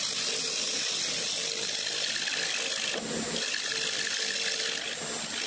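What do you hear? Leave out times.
Wood lathe turning a silver maple blank: a steady motor hum under the loud hiss of a turning tool cutting the spinning wood.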